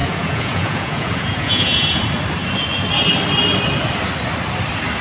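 Busy street traffic at a railway level crossing, with a steady mix of car and auto-rickshaw engines. Brief high-pitched tones sound twice, about two and three seconds in.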